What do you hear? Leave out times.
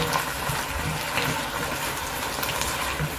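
Chopped onions, tomatoes and peppers sizzling steadily as they fry in oil in an enamelled pot, stirred with a wooden spoon that scrapes and knocks lightly against the pot a few times. The stirring keeps the vegetables from burning.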